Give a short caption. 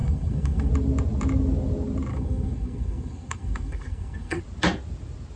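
Grand piano action out of the case being regulated.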